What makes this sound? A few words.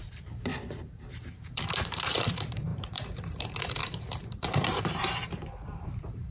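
snack wrapper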